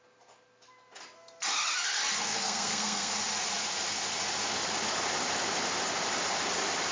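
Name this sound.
car engine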